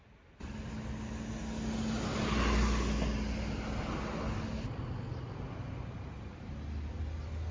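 A car passing close by on the road. Its noise swells to a peak about three seconds in and then eases off, followed by steadier road traffic noise with a low hum.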